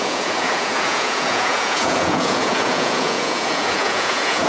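Sheet-metal stamping line running: steady machine noise from the coil feeder and power punch press, with a few sharp strokes about two seconds in and again near the end.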